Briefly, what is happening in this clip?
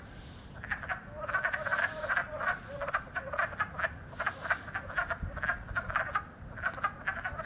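A chorus of wood frogs croaking: many short croaks overlapping in a dense, continuous stream.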